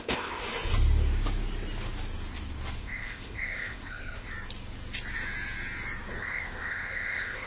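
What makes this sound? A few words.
engine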